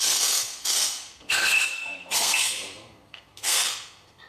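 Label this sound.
air blow gun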